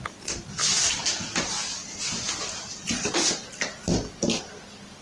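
Hands pulling apart and shaping soft dough into balls on a plastic-covered table: quiet rustling and handling noises, with a few light thumps in the second half.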